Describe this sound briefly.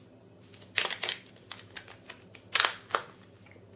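Plastic clicks and scrapes of a Sony Ericsson Elm mobile phone being handled while a SIM card is fitted: the back cover and parts being pulled off, pushed in and snapped shut. About a dozen irregular clicks.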